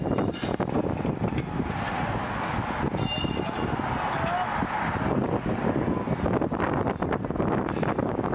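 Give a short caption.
Steady vehicle rumble with indistinct voices mixed in.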